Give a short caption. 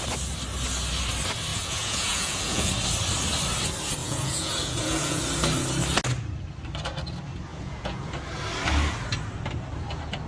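Gas welding torch flame hissing steadily as it heats the gearbox casing.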